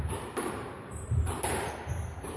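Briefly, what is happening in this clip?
Squash rally: the ball is struck by rackets and smacks against the court walls in quick irregular hits.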